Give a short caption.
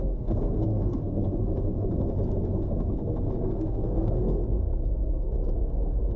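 Scattered clicks and knocks.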